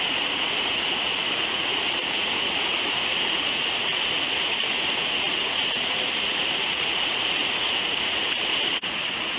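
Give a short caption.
Steady rush of water from a rocky stream cascading down toward a waterfall.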